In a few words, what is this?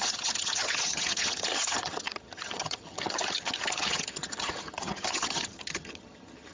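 card pack wrapper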